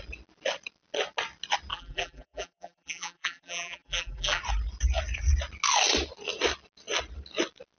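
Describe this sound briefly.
Pani puri being eaten close to the microphone.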